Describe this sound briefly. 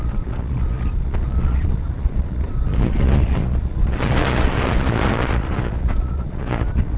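Wind rushing over the microphone of a hang glider in flight, swelling in gusts several times, with a variometer sounding short repeated beeps whose pitch drifts up and down, the climb tone that signals rising air.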